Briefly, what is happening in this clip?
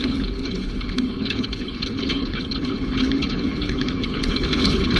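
Off-road utility vehicle's engine running steadily under way, with frequent knocks and rattles over rough ground.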